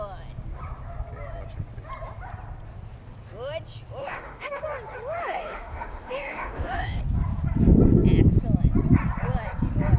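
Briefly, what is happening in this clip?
German shepherd barking.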